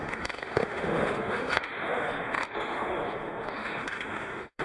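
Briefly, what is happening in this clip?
Ice hockey goalie's skates and leg pads scraping and sliding across the ice, with a few sharp knocks.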